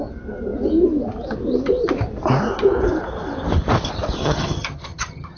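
Domestic pigeons cooing: low, wavering coos repeated through the first half, followed by rustling and a few sharp knocks in the second half.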